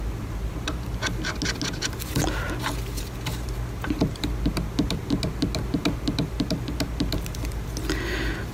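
Steel carving pick scraping and picking at a hard green jewelry carving wax: faint, irregular little scratches and clicks, coming thickest in the second half.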